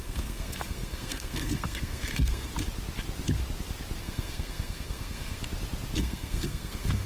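A landed fish dropped onto a grassy bank, making a few soft thumps and rustles as it lands and flops, the loudest about two and three seconds in, over a steady low rumble.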